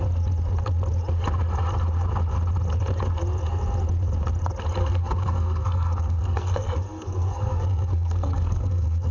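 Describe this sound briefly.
Plow truck's engine and road noise heard from inside the cab: a steady deep rumble with scattered light clicks and rattles.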